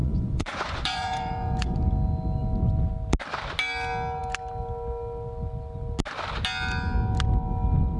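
Three shots from a Taurus Raging Hunter .44 Magnum revolver, about three seconds apart. Each is followed about half a second later by the ringing of a hit steel target at a distance.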